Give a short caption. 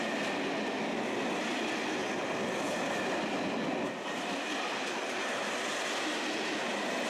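Freight train of covered sliding-wall wagons and open wagons passing close by: a loud, steady rumble and rattle of wheels and wagon bodies, with a thin, steady high squeal of wheels over it.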